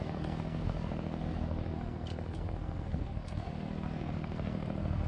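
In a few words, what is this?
engine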